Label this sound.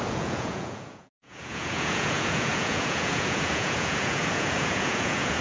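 ambient noise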